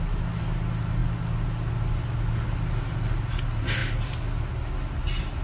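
Steady low hum, with a few brief scrapes and a click from a small precision screwdriver working the screws of a smartphone's inner frame, about three and a half seconds in and again a second and a half later.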